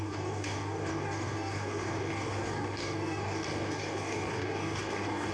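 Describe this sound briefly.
Electric meat grinder motor running steadily with a low, even hum, its auger turning unloaded with nothing fed in.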